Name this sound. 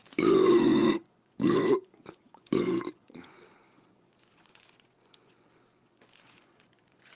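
burp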